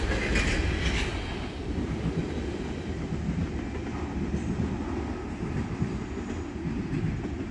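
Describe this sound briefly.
Freight train of tank cars rolling past close by: a steady loud rush of wheels on rail with repeated clicks.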